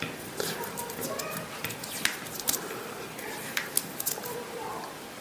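Black insulating tape being pulled off the roll and wrapped around a wire joint: quiet peeling and crackling with a few short clicks.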